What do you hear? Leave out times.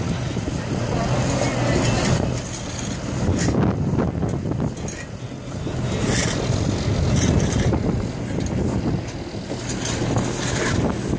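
A heavy vehicle's engine running steadily at idle, with wind noise on the microphone.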